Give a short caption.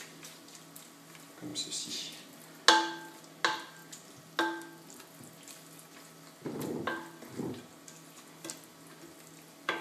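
Wooden spoon stirring a thick, wet leek and hazelnut mixture in a glass bowl: soft, irregular squelching and scraping, with a dozen or so light knocks of the spoon against the glass that ring briefly.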